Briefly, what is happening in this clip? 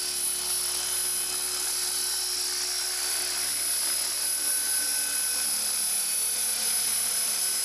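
A radio-controlled model helicopter hovering, its motor and rotor running steadily with a high-pitched whine.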